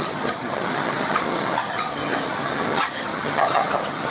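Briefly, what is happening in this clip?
Food sizzling on a hot steel teppan griddle while metal spatulas scrape, tap and clink against the plate as okonomiyaki and noodles are turned and lifted.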